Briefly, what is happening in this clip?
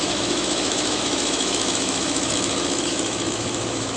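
Diesel engines of a wheeled excavator and a KAMAZ dump truck running steadily while the excavator loads garbage into the truck.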